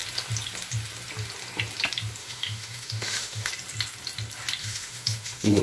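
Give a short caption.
Chicken chappal kebabs sizzling in shallow oil in a nonstick frying pan, a steady hiss with many small crackles and pops.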